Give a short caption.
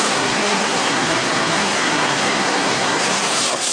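Trout frying in hot oil in a pan over a wood fire: a steady, loud sizzle.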